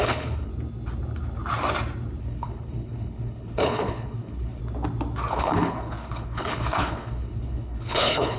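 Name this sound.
handling noises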